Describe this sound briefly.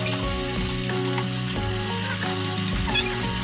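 Chicken thigh sizzling steadily in a frying pan with green beans, with butter and lemon juice melting into the pan fat.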